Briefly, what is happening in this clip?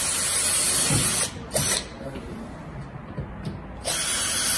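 Cordless drill running at full speed through an aluminium frame profile, drilling screw holes.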